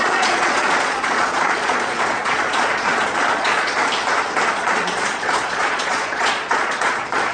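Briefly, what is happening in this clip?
A small crowd applauding by hand.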